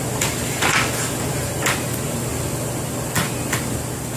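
Pages of a picture book being handled and turned: a few soft, irregular clicks and paper rustles over a faint steady hum.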